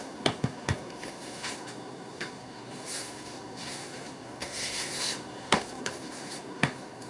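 Hands handling bread dough on a flour-dusted, cloth-covered table: scattered light taps, with short stretches of soft rubbing in the middle as a dough ball is picked up and pressed flat by hand.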